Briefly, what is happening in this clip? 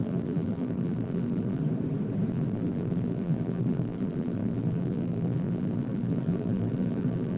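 Steady low engine hum at a constant speed, with no revving or pauses.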